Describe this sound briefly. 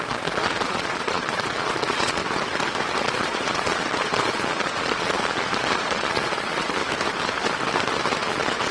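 Rain falling steadily, a dense hiss of drops on a surface.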